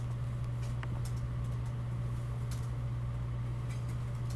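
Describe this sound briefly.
Steady low hum in a classroom, with scattered light clicks and taps.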